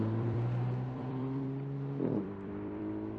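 Porsche Panamera Sport Turismo's engine pulling away on the road. A steady note, with a brief break and a gear change about two seconds in, fading as the car moves off.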